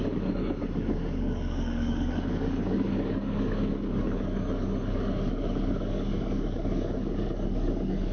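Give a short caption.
Heavy earthmoving machinery running steadily, the engine note shifting with load, while a reversing alarm beeps in two runs.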